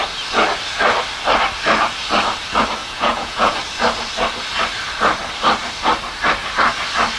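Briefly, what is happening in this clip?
Hunslet saddle-tank steam locomotive pulling away with its train.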